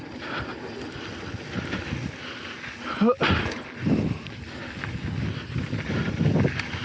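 Mountain bike riding fast down a dirt singletrack: tyres rumbling over the dirt and wind buffeting the camera microphone, rising and falling in waves. A brief sharp rising sound cuts in about halfway through.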